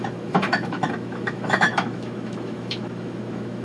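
Jars and cans clinking and knocking together as they are moved around inside a mini fridge: a handful of separate clinks over the first three seconds, one with a short ring.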